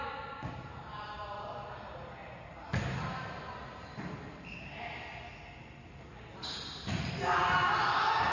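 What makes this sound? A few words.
volleyball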